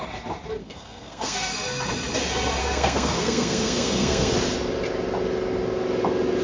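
Enoshima Electric Railway 1000 series train standing at a station: about one and a half seconds in, a sudden burst of compressed-air hiss from its pneumatic gear lasts about three seconds, then gives way to a steady hum from the stationary car's equipment.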